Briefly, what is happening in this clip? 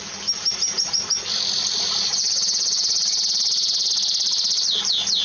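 Songbirds singing: a few scattered high chirps.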